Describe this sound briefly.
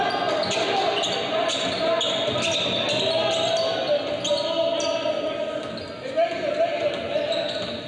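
Basketball being dribbled on a hardwood court, with repeated short bounces over steady crowd chatter in a large gym.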